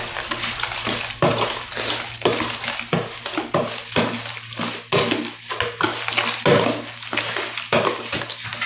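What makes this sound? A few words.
whisk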